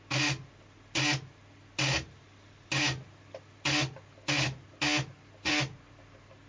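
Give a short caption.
TEVO Tornado 3D printer stepper motor buzzing in about nine short bursts, the last one longer, as it jerks the print head along the X-axis gantry. The shaking buzz is the axis fault that has followed the Y-axis cable to this motor, which the owner puts down to wiring in the control box.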